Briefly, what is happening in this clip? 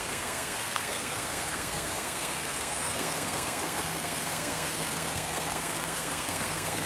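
Water running steadily down a stone-lined garden stream channel, splashing over boulders.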